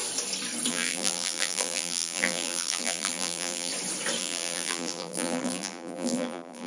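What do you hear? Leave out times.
Kitchen tap running steadily into a stainless steel sink while hands rinse sea squirt flesh under it and pour the rinse water through a colander.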